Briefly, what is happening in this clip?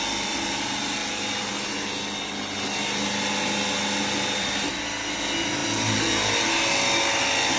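Cordless battery-powered pressure washer running steadily, its motor and pump whining as the water jet hisses into a plastic bucket.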